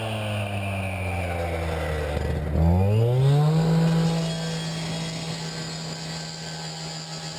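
Two-stroke gas-powered rotary cut-off saw (rescue saw) running. Its engine speed sags for about three seconds, then it is throttled sharply back up and held at a steady high speed.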